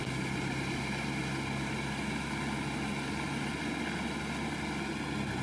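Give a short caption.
Kubota M6040SU tractor's diesel engine running steadily under load as it drives a rear rotary tiller through a flooded rice paddy, its pitch wavering slightly and the sound slowly fading as the tractor moves away.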